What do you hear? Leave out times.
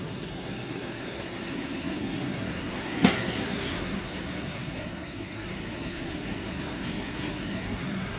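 City street traffic noise with motorbikes and cars passing, heard from inside a parked car.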